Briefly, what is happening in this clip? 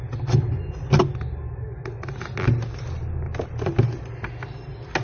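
Whirlpool refrigerator's freezer evaporator fan motor running with a steady low hum and irregular sharp clicking knocks, its fan blades catching on the ice built up around them. The ice is there because the freezer is not defrosting.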